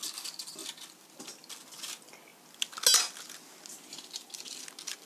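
Kitchen knife clicking and scraping on a plastic cutting board, with one loud sharp clack about three seconds in as the knife is set down on the board.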